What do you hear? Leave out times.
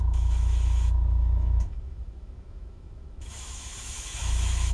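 Airbrush spraying paint in short on-and-off hissing passes onto a fishing lure. Under it, a low motor hum.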